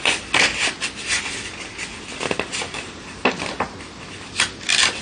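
Tarot cards and paper being handled, likely while she finds the card in the guidebook: short, soft rustles and clicks, several at a time with quieter gaps between.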